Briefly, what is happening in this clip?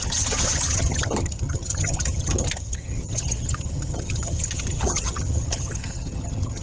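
Water lapping and sloshing against a fishing boat's hull, over a low wind rumble on the microphone, with scattered small clicks and knocks.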